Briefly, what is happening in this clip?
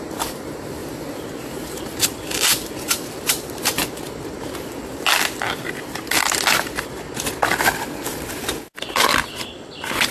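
Irregular crackling and snapping as the papery husks are peeled off fresh bamboo shoots by hand, mixed with the rustle and crunch of dry bamboo leaves underfoot.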